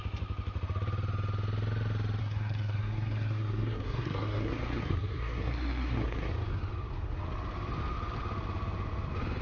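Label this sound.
motorcycle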